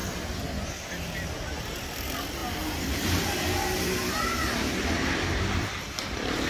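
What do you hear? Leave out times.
City street ambience.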